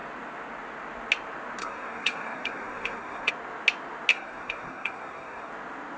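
A run of about ten sharp, faint clicks, roughly two or three a second, starting about a second in and stopping about five seconds in, over a faint steady hiss.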